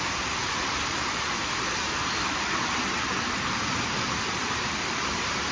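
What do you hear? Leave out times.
WashTec SoftCare² gantry car wash running, a steady noise of its machinery and water.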